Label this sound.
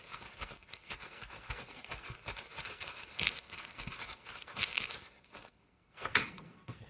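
paper towel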